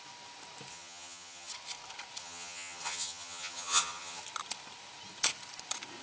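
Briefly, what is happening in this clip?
Irregular small clicks and taps of hard plastic housing parts and a circuit board being handled and fitted back together, as a clamp-on current probe is reassembled.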